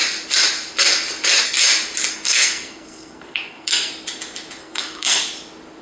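Hand spice grinder twisted over a bowl, grinding in a run of gritty crunches about two a second, then a few fainter ones, and a single sharp click about five seconds in.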